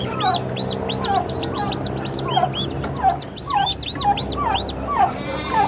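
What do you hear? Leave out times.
Newly hatched turkey poults peeping constantly, many high, arching peeps overlapping with lower, falling ones, over a steady low hum.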